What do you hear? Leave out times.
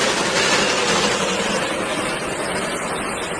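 Steam whistle on a Shay geared steam locomotive sounding two long blasts of a steady multi-note chord.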